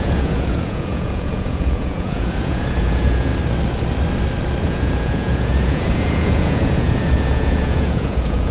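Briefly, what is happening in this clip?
Asphalt milling machine working.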